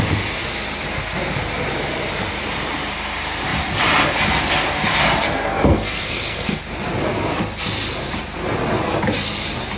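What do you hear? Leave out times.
Carpet extraction wand sucking water out of shag carpet with a steady hiss, broken by several dull knocks spaced unevenly as the wand is worked across the floor in strokes.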